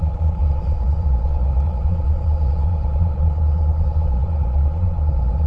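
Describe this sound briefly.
Catamaran water bus under way.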